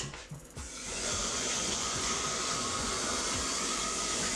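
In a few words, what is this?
water tap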